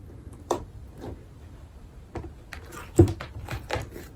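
Hand pressing and squeezing glossy slime in a plastic tub: faint sticky squishes and small pops, about half a dozen separate ones, the loudest a little past three seconds in.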